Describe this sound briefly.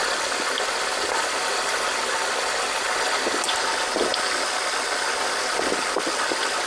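Steady background hiss with a few faint, scattered clicks and smacks of eating by hand: fingers mixing rice and curry on a glass plate, and chewing.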